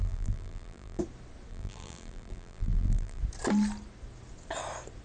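Someone drinking from a plastic soda bottle: low bumps of handling and swallowing, a sharp crack a little past halfway that is the loudest sound, then a short breathy exhale.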